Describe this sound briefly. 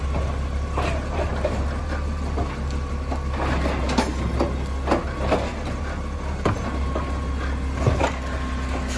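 Natural-gas automated side-loader garbage truck running, its engine a steady low drone, with repeated knocks and clanks as it works the cans.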